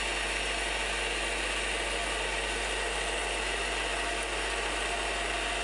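Electric mixer grinder's motor running steadily at full speed, grinding dry dal into besan (gram flour). The sound is loud and unbroken.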